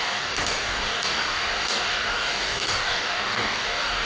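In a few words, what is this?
computer mouse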